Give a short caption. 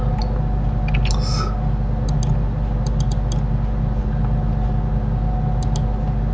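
Scattered clicks of a computer mouse and keyboard keys, singly and in quick groups of two to four, over a steady low hum.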